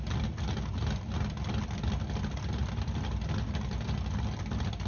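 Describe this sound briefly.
Drag-racing car engines revving at the starting line, pitch rising and falling.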